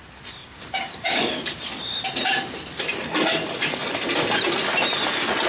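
Birds chirping, with a few louder clattering knocks roughly a second apart from about a second in.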